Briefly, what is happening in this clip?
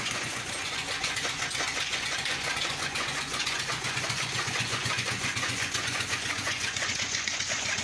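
16 hp diesel engine running steadily under load, driving a fodder cutter through a belt and line shaft, with the cutter's blades chopping green fodder in a fast, even rhythm.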